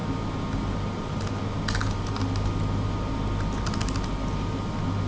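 Computer keyboard being typed on in short clusters of keystrokes, about two seconds in and again about four seconds in, over a steady low hum.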